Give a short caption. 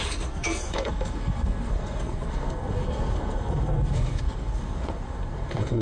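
Metal serving spoons and utensils clicking and scraping against a wok, a glass bowl and plates as food is dished up, over a steady low rumble in the background.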